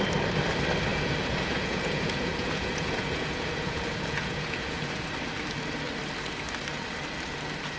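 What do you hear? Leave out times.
Empty steel coal hopper cars of a long freight train rolling past, wheels clattering over the rails.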